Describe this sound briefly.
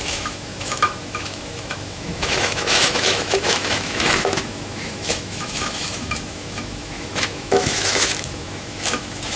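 Crisp fried potato fries being laid by hand into a glass baking dish.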